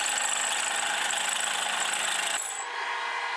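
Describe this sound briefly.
Quantum bench drill-milling machine drilling an 8 mm hole through steel flat bar.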